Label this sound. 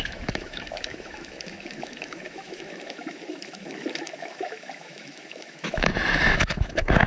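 water splashing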